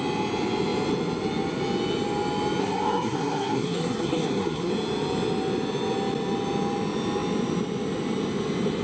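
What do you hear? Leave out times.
Homemade turbojet engine running on propane and spooling up.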